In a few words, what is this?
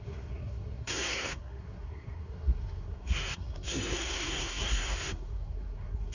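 spray paint can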